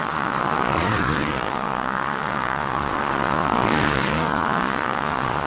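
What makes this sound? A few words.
vehicle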